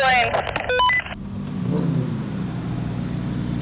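2023 Corvette Z06's 5.5-litre flat-plane-crank V8 idling steadily, briefly rising and falling in pitch about two seconds in.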